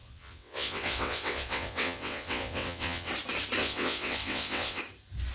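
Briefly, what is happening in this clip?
Two soft knocks.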